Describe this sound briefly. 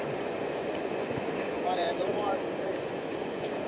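Rushing river rapids: a steady churning whitewater noise around a raft moving through them, with a few faint, brief voices.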